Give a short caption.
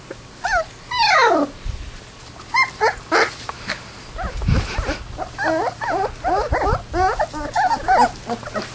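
Australian kelpie puppies whimpering and yelping.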